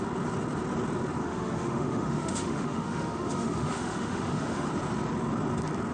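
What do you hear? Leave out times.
Car driving at road speed, steady engine and tyre road noise heard from inside the cabin.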